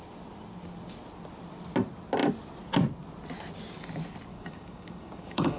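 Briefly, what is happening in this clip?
Metal clicks and knocks of a hand-lever riv nut tool being worked on a riv nut in a van's sheet-steel pillar.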